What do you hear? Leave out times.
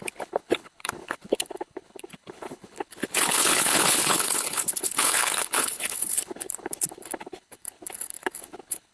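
LEGO bricks clicking and rattling as pieces are picked from a pile and pressed together.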